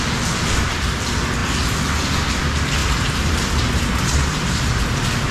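Steady rain falling on wet stone paving and walls.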